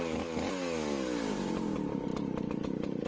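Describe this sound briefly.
Stihl 041AV 61cc two-stroke chainsaw started with a pull of the cord and running at a lazy thumping idle, the distinctive idle of its long-stroke engine.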